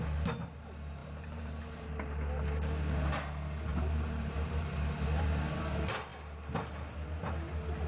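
John Deere forwarder diesel engines running steadily under crane work, with about five sharp wooden knocks as logs are set onto and knock against the load in the bunk.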